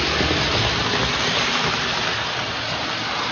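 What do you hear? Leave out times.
Rivarossi HO-scale model E 444 electric locomotive and its TEE coaches running on the track.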